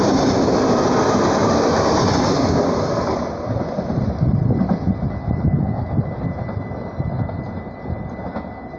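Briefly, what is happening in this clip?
NS VIRM double-deck electric multiple unit passing close by at speed.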